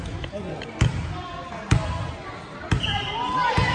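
A basketball dribbled on a hardwood gym floor: four sharp bounces, about one a second. Voices call out across the gym near the end.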